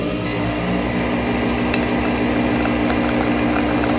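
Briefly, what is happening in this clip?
Nespresso capsule coffee machine brewing.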